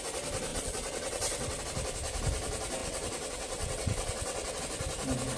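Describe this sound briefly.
Steady low hiss of a quiet room.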